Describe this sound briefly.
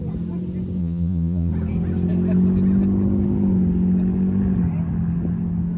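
A motor vehicle driving past on the street.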